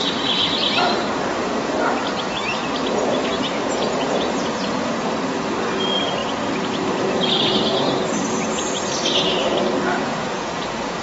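Birds calling: scattered short, high chirps and a few longer calls, over steady background noise.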